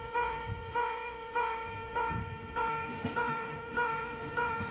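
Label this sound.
level crossing bell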